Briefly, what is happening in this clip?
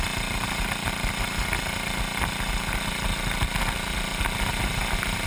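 A squirt-class dirt kart's small engine, heard from on board, running hard around the oval. Its pitch dips and climbs again through the corners.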